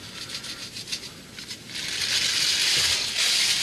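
Celery salt being shaken from its container onto mashed vegetables, with the plastic bag over the hand crinkling. A dry rattling rustle that grows louder about halfway through and is loudest near three seconds.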